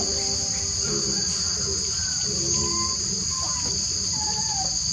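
Steady high-pitched chorus of insects, with a few faint short gliding calls over it.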